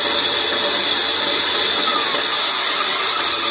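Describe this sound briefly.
Large band saw running without cutting, a steady high whirring hiss that holds even throughout.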